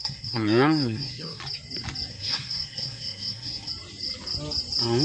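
An insect chirps steadily in a high, even pulse of about five beats a second. A man eating fried chicken twice gives a short rising-and-falling 'mmm' hum with his mouth full, about a second in and again near the end.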